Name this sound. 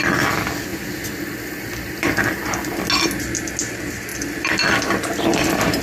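spoon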